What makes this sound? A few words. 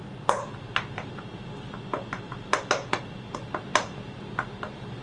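mixing bowl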